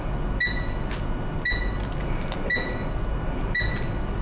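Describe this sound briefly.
Handheld formaldehyde and TVOC air-quality meter sounding its over-limit alarm.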